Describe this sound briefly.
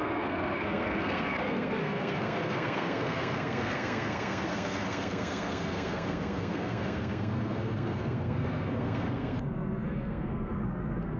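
Airbus A321-200 jet airliner taking off.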